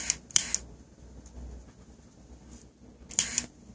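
A few sharp, dry clicks. Four come in quick succession in the first second, and a short cluster follows a little past three seconds.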